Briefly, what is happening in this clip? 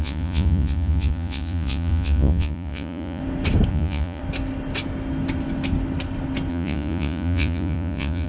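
Steady low drone of a running engine, with a quick, irregular ticking of sharp clicks over it for most of the time.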